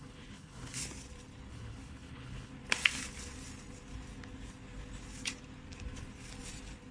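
Kitten batting and pulling at a potted plant's stiff leaves: faint rustling and light scratchy taps, with two sharp clicks close together about two and a half seconds in, over a steady low hum.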